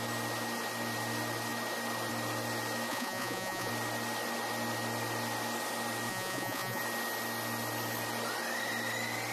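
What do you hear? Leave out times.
Drilling rig floor machinery running.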